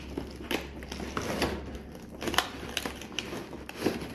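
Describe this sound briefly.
Unpacking a cardboard box.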